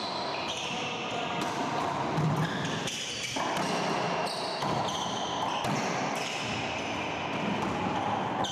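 Racquetball rally in an enclosed court: the ball smacks again and again off racquets, walls and floor, each hit echoing off the walls, with sneakers squeaking on the hardwood floor.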